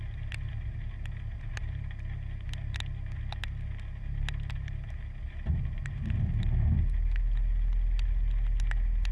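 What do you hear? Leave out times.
The 3.6-litre V6 of a stock 2015 Jeep Wrangler Sport idling as a steady low drone, with scattered sharp ticks of raindrops hitting the camera housing.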